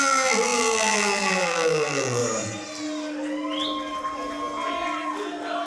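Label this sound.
announcer voice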